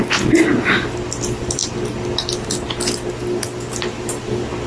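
Sparse small clicks and crackles of a cooked shrimp's shell being peeled apart by hand, over a faint steady hum.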